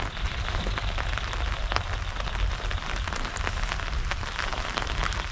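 Light rain falling: a faint steady hiss with scattered individual drop ticks, over a low rumble.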